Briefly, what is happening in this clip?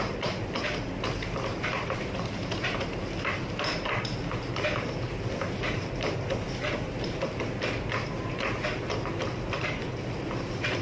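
Marker pen writing on a whiteboard.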